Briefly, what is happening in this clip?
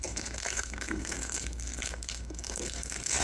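Foil wrapper of a 2019 Panini Certified football card pack crinkling and tearing as it is ripped open and peeled back by hand, in several bursts.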